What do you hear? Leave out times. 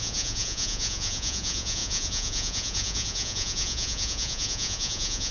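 Felt-tip marker rubbing on paper in fast back-and-forth colouring strokes, a dense high scratchy squeak.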